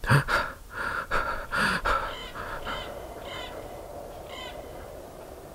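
A man's faint gasping breaths as he comes to, followed by a few short bird chirps.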